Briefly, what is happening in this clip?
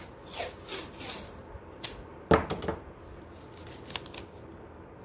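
Short rustling scrapes and clicks of masking tape being handled.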